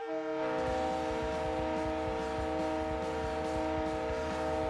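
Green Bay Gamblers ice hockey goal horn sounding one long, loud blast, a chord of several steady tones that cuts off just before the end.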